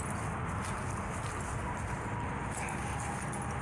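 Steady outdoor background noise with faint scattered ticks and a brief faint tone about two seconds in.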